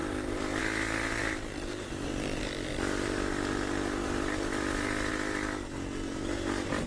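Dirt bike engine running while riding on a trail, its note stepping up and down a few times as the throttle changes, over a steady rush of noise.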